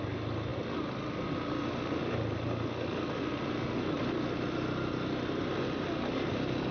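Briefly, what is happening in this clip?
Motorcycle engine running at low road speed on a rough dirt track, its note rising and falling a little, with the rattle and noise of riding over loose gravel.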